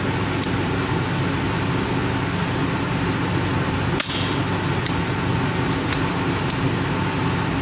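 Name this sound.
air rifle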